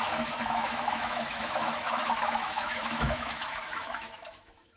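A toilet flushing: a loud rush of swirling water that drains away and fades out near the end.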